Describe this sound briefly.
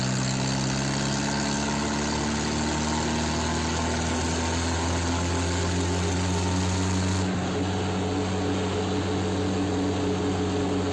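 Tractor engine running under way, its pitch slowly climbing as it gathers speed.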